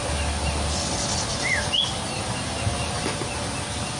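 Birds chirping in rural countryside: a couple of short, sharp chirps that slide in pitch about two seconds in, and a faint repeating pip early on. Under them runs a steady faint hum and low rustling.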